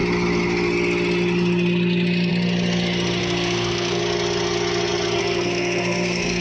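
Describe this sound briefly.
Fortune Agro S306 wood chipper's 12 hp engine running steadily at speed.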